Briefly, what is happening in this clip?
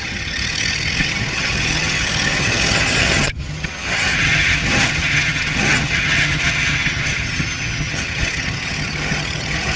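ATV engine running while riding.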